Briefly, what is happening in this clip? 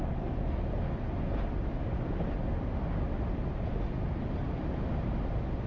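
Car driving at a steady speed.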